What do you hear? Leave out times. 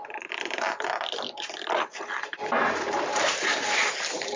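Hook-and-loop (Velcro) strips being pulled apart as a fabric window skin is peeled off its frame.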